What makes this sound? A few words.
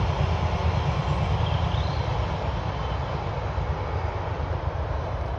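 vehicle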